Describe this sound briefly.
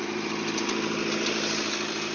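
Fiat 665C tractor engine running steadily to drive a Swarz forestry winch.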